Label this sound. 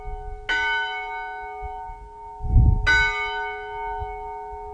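church bell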